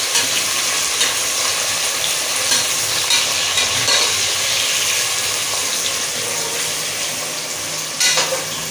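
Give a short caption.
Sliced onions sizzling in hot oil in a pressure cooker, stirred with a spoon that scrapes and clicks against the pot.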